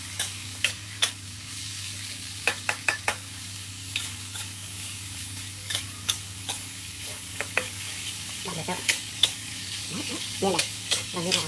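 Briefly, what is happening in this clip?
Eel pieces stir-frying in an aluminium wok: a steady sizzle with a metal spatula scraping and clicking against the pan in irregular strokes.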